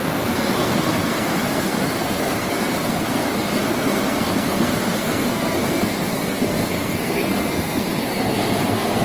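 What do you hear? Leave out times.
River water rushing steadily over shallow rapids: a continuous, even roar of whitewater.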